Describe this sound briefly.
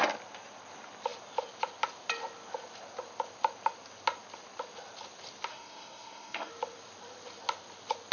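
A wooden spoon stirring sausage, onions and green peppers in a cast-iron Dutch oven, knocking and scraping against the pot under a faint steady sizzle.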